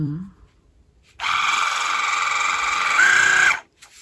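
Cordless Waterpik water flosser's pump motor switched on about one and a half seconds in, running steadily for about two and a half seconds with a higher tone coming in near the end, then switched off abruptly. A brief short voice sound at the very start.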